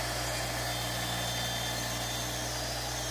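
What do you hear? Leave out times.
A short burst of noise.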